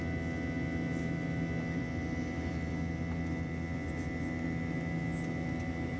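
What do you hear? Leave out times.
Steady drone of a jet airliner's engines and rushing air heard inside the passenger cabin during the climb.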